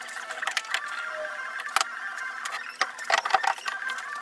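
Hand tool scraping the cut end of a steel square tube, with scattered sharp metallic clicks as it knocks against the steel.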